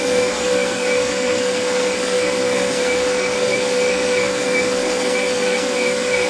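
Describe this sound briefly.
Electric stand mixer motor running steadily with a wire whisk beating egg yolks, sugar and oil in a stainless steel bowl.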